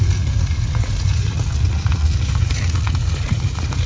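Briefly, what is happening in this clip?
Paratha frying in oil on a griddle: a steady sizzle.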